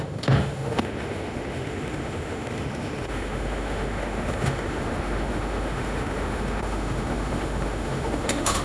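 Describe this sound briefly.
Tomato sauce simmering and bubbling in an enamelled cast-iron pan, a steady hiss with a few light knocks.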